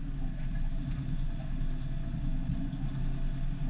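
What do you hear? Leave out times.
Cummins NH-180 turbocharged inline-six diesel of an International F-210D dump truck running steadily under way, heard from inside the cab.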